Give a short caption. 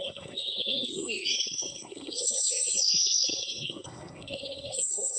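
Songbirds chirping and singing in many short calls and quick trills.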